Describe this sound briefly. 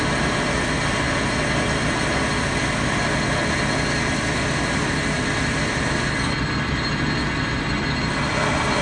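Metal lathe running steadily, turning down metal bar stock with a cutting tool on the carriage.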